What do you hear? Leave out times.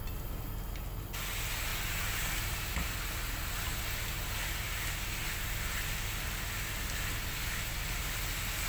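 Sweet coconut and coconut-milk filling sizzling in a non-stick pan as a wooden spatula stirs in ghee-roasted nuts, gram and raisins.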